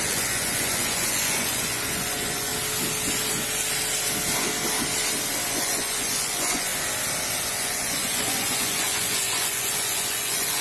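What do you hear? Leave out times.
High-pressure washer jet spraying water against a vehicle's body panels and tyre: a steady hiss with a faint steady hum underneath.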